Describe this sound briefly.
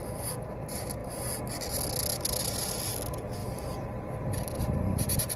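Felt-tip marker drawing on paper.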